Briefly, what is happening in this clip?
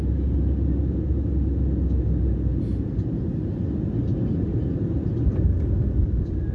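Cabin sound of a jet airliner landing.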